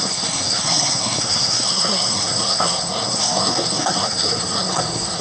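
Two sharp knocks about three and a half and four and a half seconds in, a fishing net with its floats and weights being hauled in over the side of a wooden canoe, over a steady high-pitched hum and low outdoor background.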